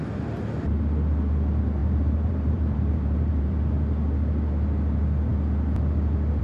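Steady low mechanical hum with a constant hiss, setting in abruptly about half a second in after a noisier mix of background sound.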